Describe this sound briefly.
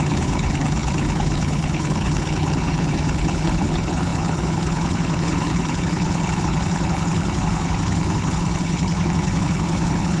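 Large-scale live steam locomotive running along the track, heard from on board: a steady mechanical running rumble with wheels on the rails.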